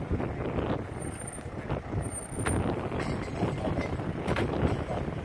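Steady outdoor noise of a vehicle running nearby, with two brief faint high squeaks about a half and two seconds in.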